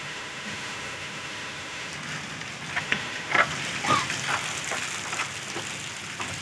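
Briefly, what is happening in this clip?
Steady rain falling.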